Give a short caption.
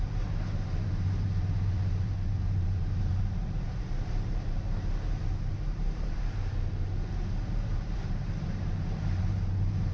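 Motor cruiser running at speed on open sea: a steady low engine drone that dips briefly a few times, over a constant rush of wind and water.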